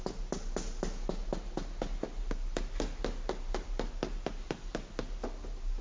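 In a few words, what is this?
mallet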